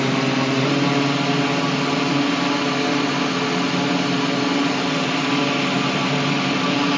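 A steady low hum with an even hiss over it, unchanging throughout, like a running fan or appliance.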